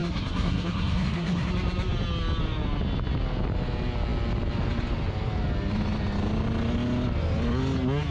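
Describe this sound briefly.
2024 Yamaha YZ125's 125cc two-stroke single-cylinder engine revving hard under way.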